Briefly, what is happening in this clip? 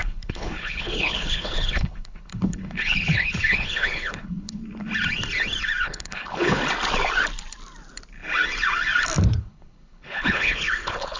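Fishing reel cranked in repeated short bursts, a whirring rattle with brief pauses, as a hooked bass is reeled up to the boat.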